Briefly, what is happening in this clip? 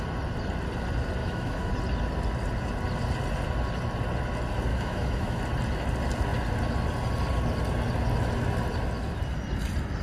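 Small harbour cleaning boat's motor running steadily as the boat moves slowly through calm water: a continuous low sound with no change in pace.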